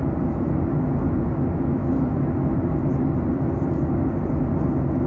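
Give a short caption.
Steady cabin noise inside a Boeing 737 MAX 8 airliner during descent: a constant low rush of airflow over the fuselage mixed with the drone of its CFM LEAP-1B turbofan engines.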